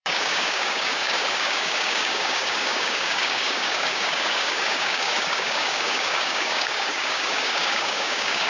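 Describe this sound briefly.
Shallow stream flowing over rocks, a steady rushing splash of water.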